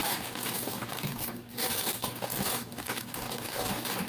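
Foil wrappers of baseball card packs crinkling and rustling as they are handled, in irregular bursts with a sharper crackle about three seconds in.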